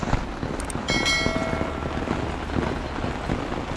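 Steady rain pattering densely on an umbrella and wet ground. About a second in, a short chime sounds, preceded by a couple of sharp clicks.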